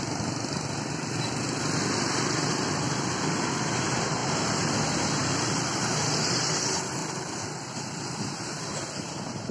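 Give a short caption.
Steady wind rush on the microphone of a camera riding along on a moving bicycle, mixed with street traffic noise.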